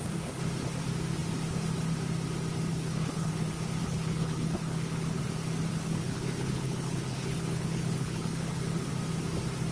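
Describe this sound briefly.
Tow boat's engine running steadily at towing speed, its pitch wavering slightly up and down, over a steady rush of noise.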